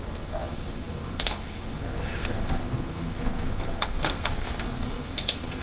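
A few scattered, light clicks of computer input, as the editor is scrolled and navigated, over a steady low electrical hum.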